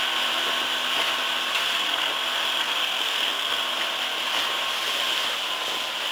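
Outboard motor running steadily at cruising speed, heard from on board a small open boat, with the rush of water and wind from the wake over a steady engine whine.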